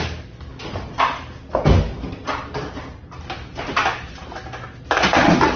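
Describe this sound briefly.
Metal hand tools clinking and clattering on a workbench as they are rummaged through and moved about: a string of separate knocks and clanks.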